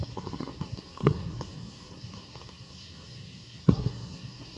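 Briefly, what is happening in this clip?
Aerial fireworks shells bursting.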